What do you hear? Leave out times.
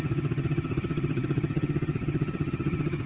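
Bajaj Dominar 400's single-cylinder engine idling steadily just after a cold start, with an even, rapid firing pulse.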